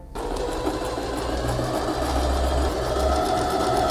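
Domestic electric sewing machine stitching a straight seam, starting about a third of a second in and then running steadily: a motor whine with fast, even needle ticking.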